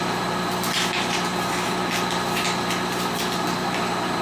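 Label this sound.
object handling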